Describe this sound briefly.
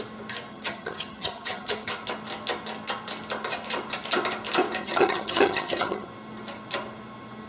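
Hand-pumped hydraulic bottle-jack shop press at work.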